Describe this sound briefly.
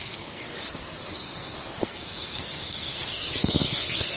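Several songbirds singing at once in high, fast, overlapping phrases, among them a red-breasted flycatcher singing in the background.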